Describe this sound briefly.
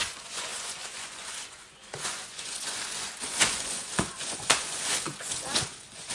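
Plastic packaging rustling and crinkling as wrapped items are handled in a cardboard box, with irregular sharp crackles and taps.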